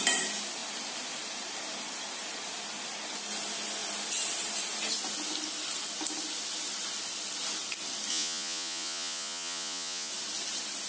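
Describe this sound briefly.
Hot oil sizzling steadily as boondi batter drops deep-fry in an iron kadai, with a few sharp metal clinks of the ladle and strainer against the pan.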